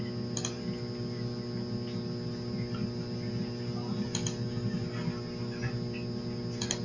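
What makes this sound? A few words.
computer mouse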